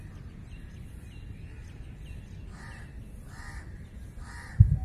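A crow cawing three times in the second half, short harsh calls spaced a little over half a second apart, over a steady low rumble. A loud low thump comes near the end.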